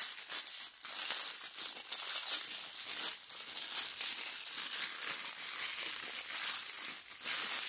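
Thin clear plastic bag and wrapping crinkling and rustling continuously as hands work a cube puzzle out of it.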